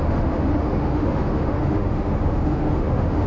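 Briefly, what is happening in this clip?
Steady rumble and road noise of a vehicle travelling alongside a freight train, with a constant low hum.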